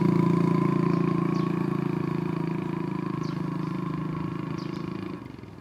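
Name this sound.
vehicle engine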